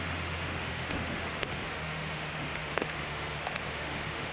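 Steady rain falling, with scattered drops tapping sharply close by, over a low steady hum that shifts in pitch about one and a half seconds in.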